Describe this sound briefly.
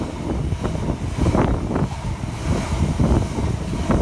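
A diesel-hauled freight train of cement tank wagons passing close by.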